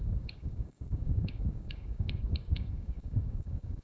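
About eight small, sharp clicks, irregularly spaced, over a low rumble: a computer being clicked while a document is scrolled.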